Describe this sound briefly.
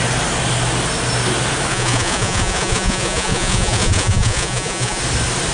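Steady wind rushing through trees, with a low hum underneath.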